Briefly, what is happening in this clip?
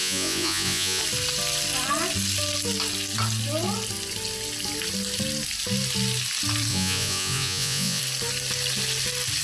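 Stir-fry sizzling in hot oil in a wok, with a metal spatula scraping and clicking against the pan as pork and shredded durian flowers are tossed.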